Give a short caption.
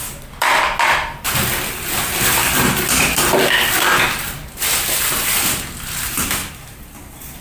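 Clear plastic wrapping crinkling and rustling as a vacuum cleaner's flexible hose is handled and unwrapped.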